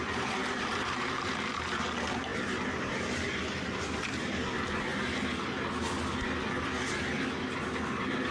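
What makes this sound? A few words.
machine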